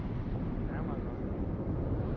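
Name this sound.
airplane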